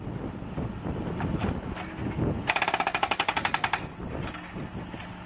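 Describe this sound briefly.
Hydraulic breaker chiselling asphalt and concrete around a road drain grate in rapid hammering bursts.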